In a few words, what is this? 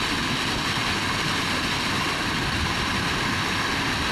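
creek water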